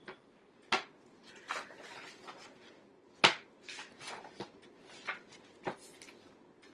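A string of sharp knocks, taps and rustles from papers and a framed picture being handled and moved about, the loudest knock about three and a half seconds in.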